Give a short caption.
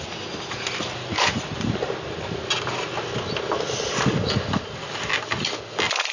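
Plastic radiator fan shroud being worked down into place in the engine bay, slowly and back and forth, giving repeated clicks, knocks and rattles of hard plastic.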